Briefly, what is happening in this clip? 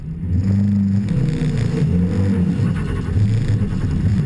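Audi Quattro Group 4 rally car's turbocharged five-cylinder engine, heard from inside the car on gravel.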